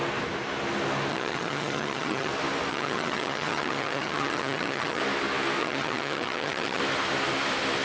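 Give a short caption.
Saab 340's twin turboprop engines at taxi power: a steady propeller drone made of several steady tones over a rushing hiss, holding at a constant level as the airliner taxis.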